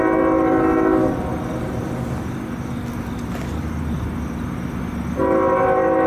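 Norfolk Southern freight locomotive's air horn sounding a chord of several notes, cutting off about a second in, then a long blast starting again about five seconds in. In the gap between the blasts, the approaching train's low rumble.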